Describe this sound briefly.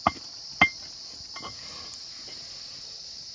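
Steady high-pitched chorus of crickets.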